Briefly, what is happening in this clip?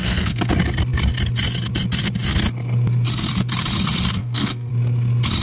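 Wood lathe motor humming steadily while a turning tool cuts a spinning acacia crotch bowl blank. The cutting noise is rough and keeps breaking off as the tool meets the still out-of-round blank.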